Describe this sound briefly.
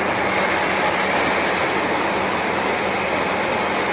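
Metal lathe running steadily while a bronze bushing is lapped onto a steel shaft: a constant mechanical rumble with a low hum underneath.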